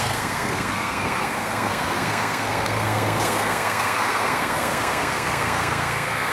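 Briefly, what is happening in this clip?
Road traffic noise: a steady wash of passing vehicles, with low engine hum swelling and fading several times.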